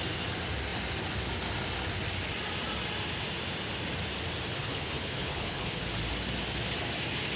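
Steady rushing noise of heavy rain and road traffic on a wet street, with buses and auto-rickshaws passing through the water.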